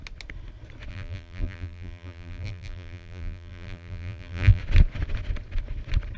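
Wind rumbling on the microphone of a camera carried on a moving bicycle, with irregular clicks and rattles and two heavier knocks about four and a half seconds in.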